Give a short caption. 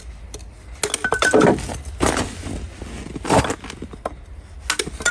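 Hatchet splitting kindling on a wooden chopping block: sharp, irregular knocks as the blade strikes and drives into the sticks, with cracks of wood splitting and small split pieces clattering.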